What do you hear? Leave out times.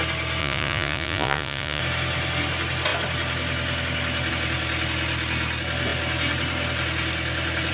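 A JCB backhoe loader's diesel engine runs steadily under working load, heard close from the operator's seat, with a couple of faint knocks from the arm and bucket.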